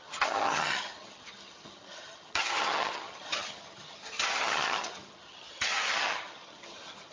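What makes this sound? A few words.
objects thrown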